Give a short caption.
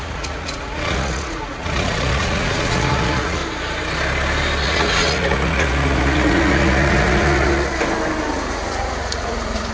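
Propane-fuelled TCM forklift engine running as the forklift drives, its pitch rising and falling with the throttle.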